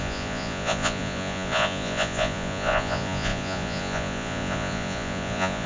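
Small, sharp, irregular clicks of a screwdriver tip working a screw out of a laptop's plastic base, about a dozen of them, the loudest about one and a half to two and a half seconds in.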